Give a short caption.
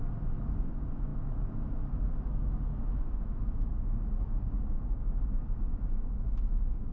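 Steady low engine and road rumble of a truck driving, with a faint engine hum that drifts slowly lower.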